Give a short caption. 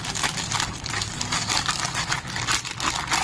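Clear plastic garment packaging crinkling and rustling as packed suits are handled and stacked: a dense run of quick, irregular crackles.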